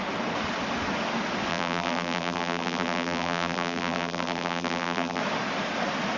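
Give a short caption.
Mountain stream rushing over rocks and small rapids: a steady, even rush of water.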